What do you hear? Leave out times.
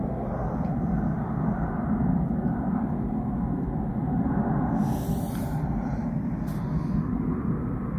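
Airplane passing overhead: a steady low rumble that slowly grows fainter.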